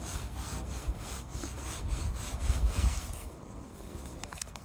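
Rhythmic rubbing of strokes across a cat's fur, about four strokes a second, fading out about two seconds in; a low rumble swells just after.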